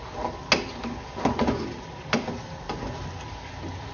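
A wooden spoon stirring meat and kachnar buds in a black non-stick pan, knocking against the pan about four times in the first two and a half seconds, over a faint sizzle of the cooking food.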